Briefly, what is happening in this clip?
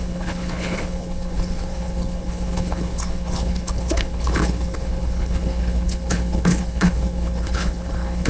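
Metal spoon scraping and tapping at thick freezer frost in scattered short strokes.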